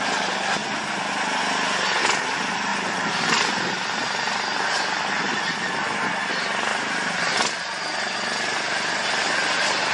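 Petrol mini tractor engine running steadily as the tractor drives along towing a trailer, with a few sharp knocks.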